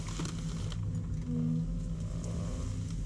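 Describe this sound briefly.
Excavator's diesel engine running steadily under hydraulic load while its demolition grab crunches and scrapes through debris. Sharp cracks and knocks come throughout.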